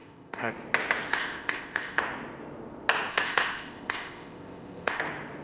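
Chalk striking and tapping on a blackboard as a diagram is drawn: about fourteen sharp, irregular taps, each followed by a short room echo.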